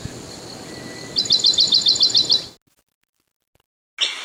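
A small bush bird calling: a quick run of about ten short, falling chirps a little over a second in, over faint outdoor background hiss. The sound then cuts to dead silence.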